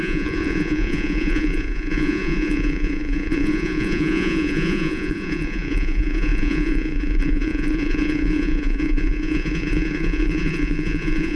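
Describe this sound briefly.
Enduro motorcycle's engine heard from on board.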